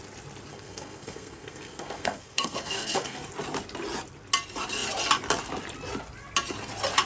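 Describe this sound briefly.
Chicken pieces sizzling as they fry in spiced oil in a cooking pot.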